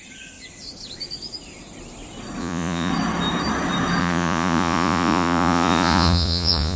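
Outdoor ambience: a few faint, high bird chirps, then a steady rush of noise that swells up about a third of the way in and holds.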